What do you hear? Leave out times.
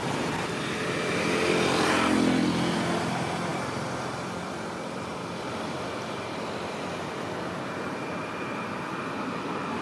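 Road traffic.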